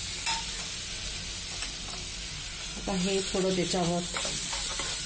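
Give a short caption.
A wooden spatula stirs and scrapes semolina against a nonstick pan, with many small scraping clicks, over a steady sizzle of rava roasting in ghee on a low flame.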